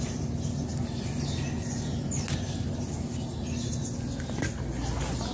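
Outdoor garden ambience with a steady low hum and a few faint bird chirps. Two sharp clicks come about two seconds apart.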